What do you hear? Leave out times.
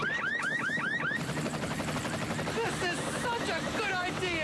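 Helicopter rotor beating steadily.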